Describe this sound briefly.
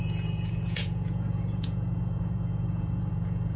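A few sharp light clicks and a brief plastic rustle, from handling a plastic lickable cat-treat pouch, over a steady low hum.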